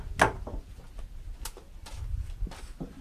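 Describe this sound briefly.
Eggs being tapped and cracked by hand over bowls on a wooden table: a run of sharp shell clicks and small knocks.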